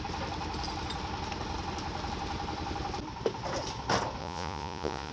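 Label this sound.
engine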